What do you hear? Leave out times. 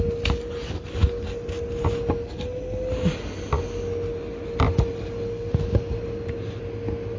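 Hand and forearm rubbing and knocking against plastic engine-bay trim and hoses while feeling for a part in a tight space.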